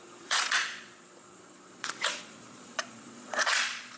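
ESEE-3 fixed-blade knife handled in its stiff plastic belt sheath, which holds the blade with a tight snap-in fit: a scrape about half a second in, a few sharp clicks, and another scrape near the end.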